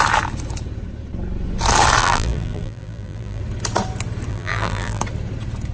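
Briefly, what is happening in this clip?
A car tyre slowly rolling over things on concrete and crushing them, with the car's engine humming low underneath. Sunflower seed shells give a long crackle as they split, and a wire-mesh kitchen strainer being flattened gives sharp clicks and crunches.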